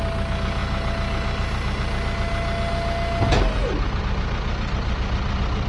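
Truck engine idling steadily. A steady whine over it ends a little past halfway with a sharp clunk and slides down in pitch.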